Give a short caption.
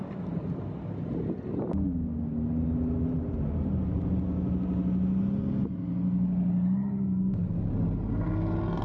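Car engines running and revving.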